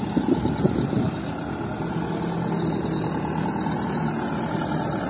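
Mitsubishi Fuso dump truck's diesel engine running as the truck drives across loose fill soil. It is uneven and louder for about the first second, then settles into a steady hum.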